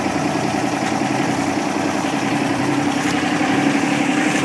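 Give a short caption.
Boat engine running steadily, a constant drone with a few steady hum tones that shift slightly in pitch a couple of times.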